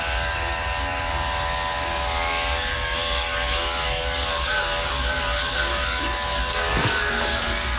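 Electric dog-grooming clippers running with a steady buzz as they clip a Scottish Terrier's coat around the head and ears. A brief soft knock comes right at the start.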